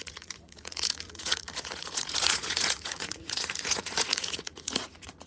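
Foil wrapper of a Panini Optic baseball card pack being torn open and crinkled by hand: a dense run of crackles and rustles that dies away near the end.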